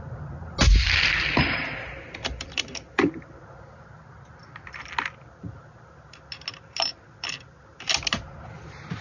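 A single suppressed rifle shot about a second in from a Remington 700 in .260 Remington fitted with an Otter Creek Labs Hydrogen-S titanium suppressor: a sharp crack with a short fading tail. It is followed by a series of metallic clicks and clacks as the bolt is worked.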